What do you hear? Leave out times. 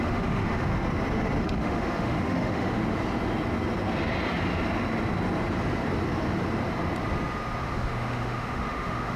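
RB 45 regional train running in the station.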